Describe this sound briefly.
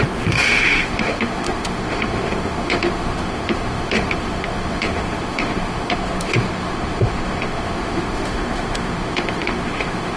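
Small, irregular clicks and taps of a 9-volt battery snap connector being worked onto a battery's terminals, a fiddly fit.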